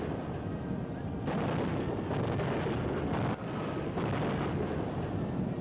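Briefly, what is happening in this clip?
Steady din of battle: explosions and gunfire, with many sharp cracks in quick succession.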